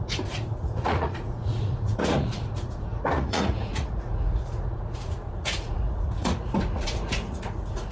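Irregular wooden knocks and clunks, about half a dozen, the loudest about three seconds in, from boards being knocked loose from a wooden picket fence section with a hammer.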